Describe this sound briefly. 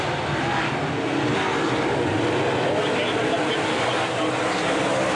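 A field of USRA A-Modified dirt-track race cars racing around the oval, their V8 engines running loud and steady throughout.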